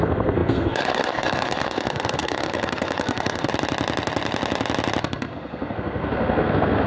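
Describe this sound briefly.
Rapid automatic gunfire in long bursts.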